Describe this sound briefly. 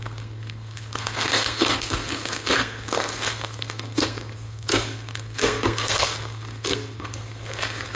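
Hands squishing and stretching a thick, bead-filled slime, giving dense crackling pops and sticky tearing sounds.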